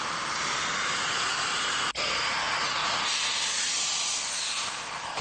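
Dyson V15 Detect cordless vacuum running steadily at full suction, with a brush attachment sweeping dust off a hard surface. The motor noise breaks off for a moment a little over one and a half seconds in.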